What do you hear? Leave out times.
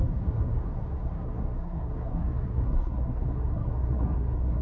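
Ford Fiesta ST's 1.6-litre turbocharged four-cylinder engine running steadily while the car is driven along the road, with a low rumble of engine and tyre noise.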